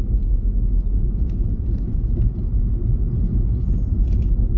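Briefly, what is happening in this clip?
Steady low rumble of a car's engine and tyres heard from inside the moving car.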